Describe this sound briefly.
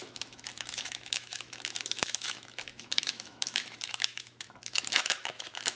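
Foil wrapper of a Pokémon TCG booster pack crinkling irregularly as it is handled and torn open by hand.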